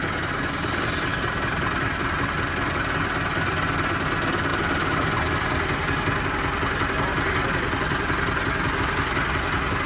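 Massey Ferguson 385 tractor's four-cylinder diesel engine running steadily while the tractor drives slowly and turns, heard from the driver's seat.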